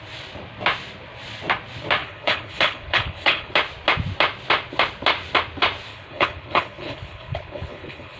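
Kitchen knife chopping bamboo shoot (labong) on a plastic cutting board: a run of sharp knocks about three a second, starting about half a second in and growing fainter near the end.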